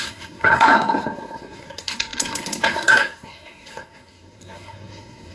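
Metal tools and parts clattering and clinking as they are handled, loudest about half a second in, then a quick run of sharp clinks with a brief ring around two and a half seconds in.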